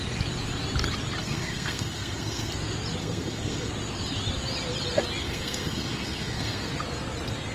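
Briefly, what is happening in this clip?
Birds chirping and calling over a steady low outdoor background noise, with a few short sharp knocks.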